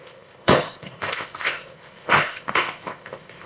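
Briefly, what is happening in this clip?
Deck of tarot cards being shuffled by hand: irregular short rustles and slaps of cards.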